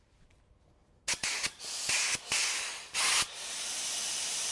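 Pneumatic adhesive gun hissing with compressed air: a few short puffs and bursts of air, then a steady hiss as the gun runs and lays a bead of adhesive onto scrap.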